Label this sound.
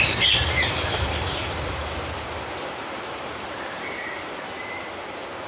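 bird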